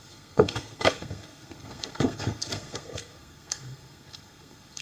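Irregular clicks, taps and light crinkling of small objects being handled close to the microphone, with two louder knocks about half a second in and a cluster of them near the middle.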